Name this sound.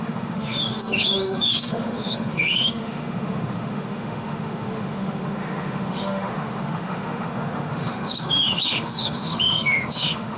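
bird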